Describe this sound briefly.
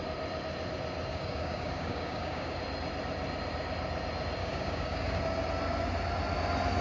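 A train passing close by on the line.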